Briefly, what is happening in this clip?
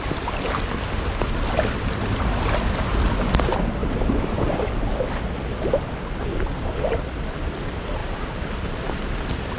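Creek water running, with rain falling on the water: a steady wash of water noise dotted with small scattered drips and splashes.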